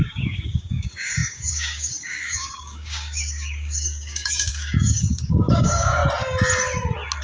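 Birds calling in the background, then a rooster crowing for about a second and a half, starting about five seconds in, over a steady low hum.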